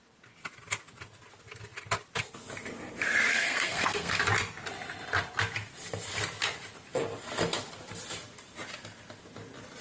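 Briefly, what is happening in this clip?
Hands working on an open plastic blender motor base: irregular clicks and taps of plastic and wiring being handled.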